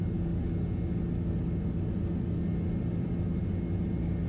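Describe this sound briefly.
Boeing 767-300ER's turbofan engines at takeoff power, heard from a cabin window seat by the wing: a loud, steady engine roar with a high whine that has just finished rising as the engines spool up.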